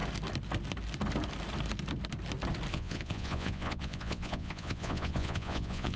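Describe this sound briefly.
Heavy rain and hail drumming on a car's roof and windshield, heard from inside the cabin: a steady, dense pelting of many small sharp impacts that never lets up.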